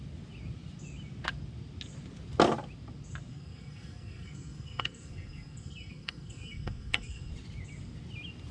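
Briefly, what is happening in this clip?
Hand tools working on a car's front suspension and brakes: a run of quick metallic clicks and knocks.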